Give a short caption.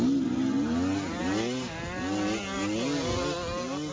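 Yamaha YZ250 two-stroke dirt bike engine on the move.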